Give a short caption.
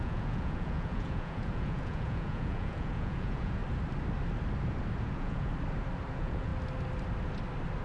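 Ferrari GTC4Lusso V12 with a Capristo exhaust cruising along the road, its engine drone mixed with heavy wind and tyre rush on the outside-mounted camera.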